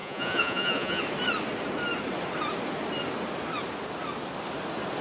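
Ambient water with a steady wash, fading in at the start, and over it short bird calls: a quick cluster in the first second and a half, then scattered single calls.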